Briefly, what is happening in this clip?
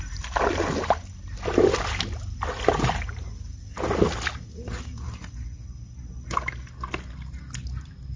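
Shallow pond water sloshing and splashing in irregular bursts as a person wades through it and sweeps a dip net.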